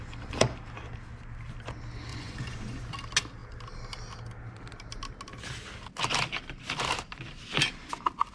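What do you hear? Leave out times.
Loose saw chain clinking and rattling as it is worked around a chainsaw guide bar and sprocket by hand, with irregular sharp metal clicks and light scrapes.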